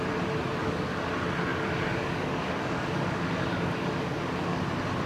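Airbus A321neo's jet engines running at taxi power as the airliner rolls along the runway: a steady rush of noise with a low, even hum.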